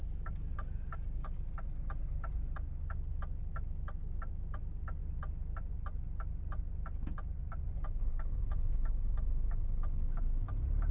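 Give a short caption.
Scania truck's diesel engine idling with a steady low rumble, heard inside the cab, while the turn indicator ticks evenly.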